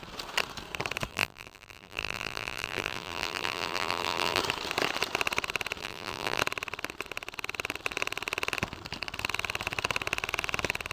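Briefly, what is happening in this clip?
Rokenbok toy monorail's small motor and plastic gears running along the track: a dense, fast mechanical rattle and whir.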